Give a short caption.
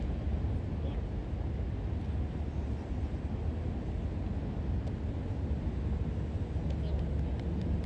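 Steady low outdoor rumble with faint voices of players now and then, and a few light knocks.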